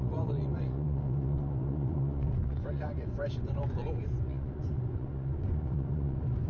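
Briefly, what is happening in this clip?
Steady engine and road-noise rumble inside the cabin of a car travelling on the road, with now and then a little quiet talk from the passengers.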